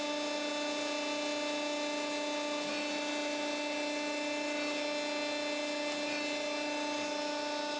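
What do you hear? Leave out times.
Alpha 60-ton hydraulic compacting press running, its hydraulic pump giving a steady, even whine that holds the same pitch and level throughout.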